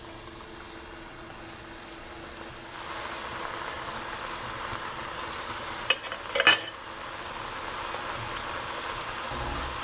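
Small flat dough puris (papdi) sizzling as they deep-fry in hot oil. The sizzle grows louder about two and a half seconds in and again about seven and a half seconds in as more puris go into the oil. A few sharp clicks and one clink come about five and a half to six and a half seconds in.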